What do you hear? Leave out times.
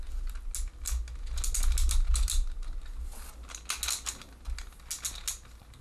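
Plastic ball-type twisty puzzle (MoleCube) being turned by hand.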